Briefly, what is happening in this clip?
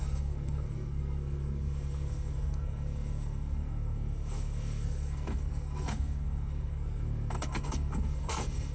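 Subaru Sambar truck's small 660 cc four-cylinder engine idling steadily, with scattered clicks and knocks from the cab's seat, latches and trim being handled.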